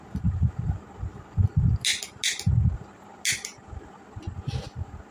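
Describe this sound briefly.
A sheet of paper being folded and torn by hand at a table: soft knocks against the tabletop and a few short, crisp rips and crinkles.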